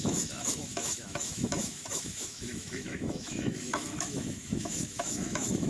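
Knife blade scraping the scales off a whole fish on a table, in quick, uneven back-and-forth strokes.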